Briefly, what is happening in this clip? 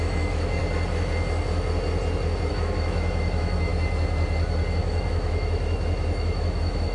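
CSX GP40-3 diesel-electric locomotive with its turbocharged EMD 16-645 V16 running steadily as it moves away down the yard track.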